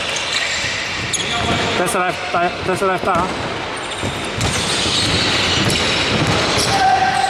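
Basketball bouncing on a hardwood court in a large, echoing hall, with players' voices and a brief call of the score partway through.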